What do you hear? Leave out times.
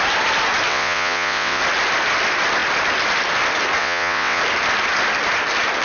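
Audience applauding.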